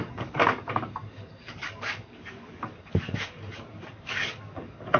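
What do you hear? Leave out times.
Plastic fairing panels of a GY6 scooter being pried apart by hand: a run of short, irregular clicks and knocks as the panels and their tabs shift and come loose.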